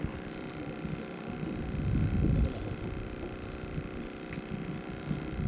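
Steady hum of a boat engine, with wind gusting over the microphone and a couple of light clicks a little before halfway.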